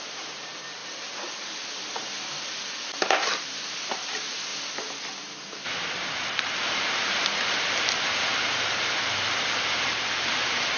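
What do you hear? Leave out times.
Workshop sounds over several cuts.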